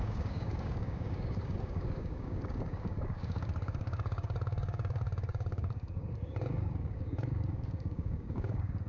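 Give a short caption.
Yamaha Enticer 125's single-cylinder four-stroke engine running at a steady pace while the bike is ridden, heard close from the handlebar.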